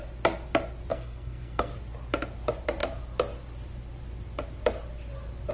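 Metal spoon knocking and clinking against the sides of a plastic pitcher while stirring water, irregular light clicks about three a second, as hydroponic nutrient solution A is mixed into the water.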